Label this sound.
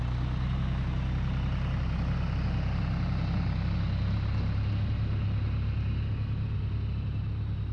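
tractor engine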